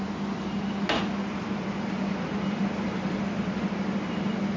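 Fan oven running with a steady hum, with a single sharp click about a second in as the oven door is opened.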